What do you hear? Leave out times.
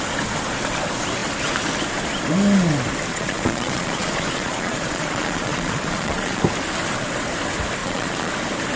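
A small forest stream running steadily over rocks and through little cascades.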